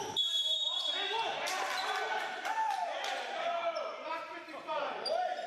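Basketball bouncing on a hardwood gym floor during play, with indistinct voices echoing in the large gym.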